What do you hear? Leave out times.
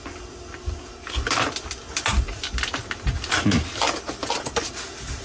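Hard plastic housing of a Magic Mixies cauldron toy being pried apart by hand: irregular clicks, snaps and knocks of plastic parts.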